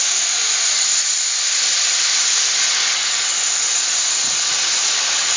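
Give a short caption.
Steam locomotive at work.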